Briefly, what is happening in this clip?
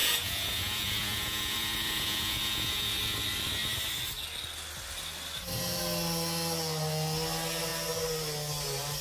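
Handheld angle grinder with a cutting disc, running and cutting through a laminated wooden table top.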